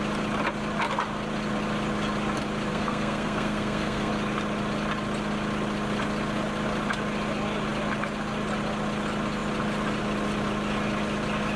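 Fire truck engine running steadily at idle, a constant low hum, with a few faint knocks about half a second in.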